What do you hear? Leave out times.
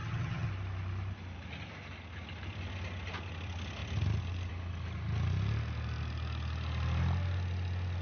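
Eicher 5660 tractor's diesel engine running close by as it hauls a loaded soil trolley.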